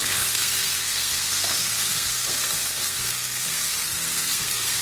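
Marinated chicken coated in green cafreal masala paste frying in hot oil in a non-stick pan: a loud, steady sizzling hiss that starts suddenly as the chicken is laid in.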